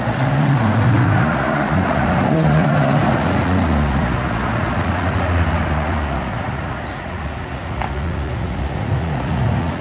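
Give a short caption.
BMW M5 sedans, each with a 4.4-litre twin-turbo V8, accelerating past one after another. The engine note rises through the gears and drops briefly at each upshift, several times over.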